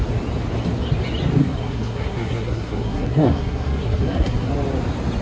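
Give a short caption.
Outdoor ambience.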